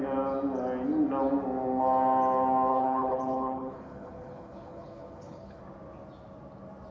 Muharraq, Bahreïn - Appel à la prière 11h36
Muharraq - Jamsheer House - Barhain
Appel à la prière de 11h36
محافظة المحرق, البحرين, 2 June